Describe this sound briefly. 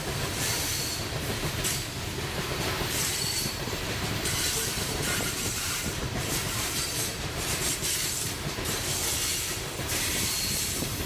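Hopper cars of a Union Pacific coal train rolling past at speed: a steady rumble of steel wheels on rail, with repeated clicks over rail joints and on-and-off high-pitched wheel squeal.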